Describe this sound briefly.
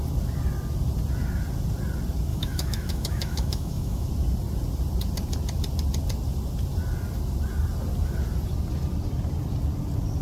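Peafowl pecking feed off a concrete driveway: quick runs of sharp beak taps, several times, with short soft bird calls in between over a steady low rumble.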